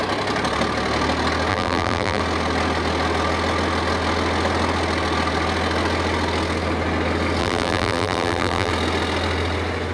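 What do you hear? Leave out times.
Hotchkiss SPz kurz tank engine idling steadily after a cold start, while the alternator charges its flat batteries.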